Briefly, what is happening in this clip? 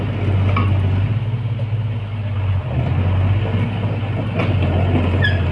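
Komatsu D31P-18 crawler bulldozer's diesel engine running under load as the machine tracks across dirt, with short squeaks and clicks from the moving machine.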